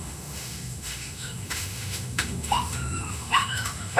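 A dog barking: a couple of short yips, then one louder bark near the end.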